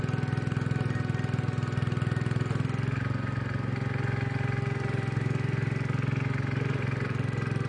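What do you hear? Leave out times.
1974 John Deere 140 garden tractor's engine running steadily while the tractor pushes dirt with its front blade.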